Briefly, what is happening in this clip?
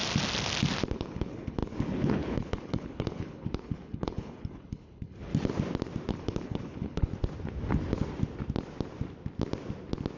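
Fireworks display of ground-fired multi-shot cakes: a dense run of launch thuds and crackling bangs overhead.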